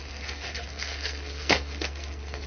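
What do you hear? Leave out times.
Plastic packaging bag crinkling and rustling as a padded rifle sling is handled and unwrapped, with a few sharp clicks among the rustle over a steady low hum.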